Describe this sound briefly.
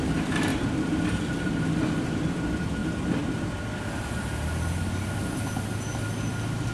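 Alco RS-1 diesel-electric locomotive and its train rolling past, the engine running and the wheels clicking over rail joints, with a thin steady high whine; the sound slowly fades as the train moves away.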